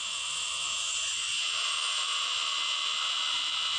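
Steady buzzing chorus of insects in grass, stepping up to a louder, higher buzz about one and a half seconds in.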